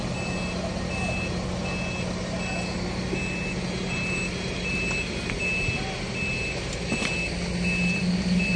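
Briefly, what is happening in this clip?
Reverse/motion warning alarm of heavy construction machinery beeping steadily over a diesel engine running.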